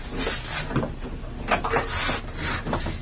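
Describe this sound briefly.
Handling noise as a shop vac's plastic hose and wand are picked up and moved: scattered rubbing and rustling with a few light plastic clicks. The vacuum motor is not running.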